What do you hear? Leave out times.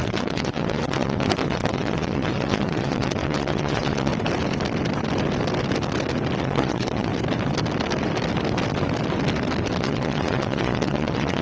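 Wind buffeting the microphone over the steady drone of a KTM 1290 Super Adventure's V-twin engine at cruising speed.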